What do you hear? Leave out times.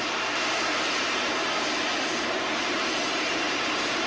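AV-8B Harrier II jump jet hovering on its vectored thrust: its turbofan runs at high power with a steady rush and a faint whine over it, unchanging throughout.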